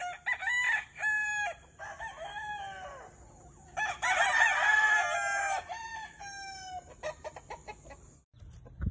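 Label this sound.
rooster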